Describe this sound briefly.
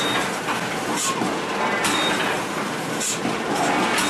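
Steady clattering forge-shop machinery noise.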